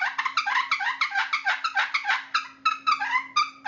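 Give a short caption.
Wooden push-button turkey call with several striker pyramids worked all together, giving fast runs of rasping purrs that imitate a turkey's fighting purr.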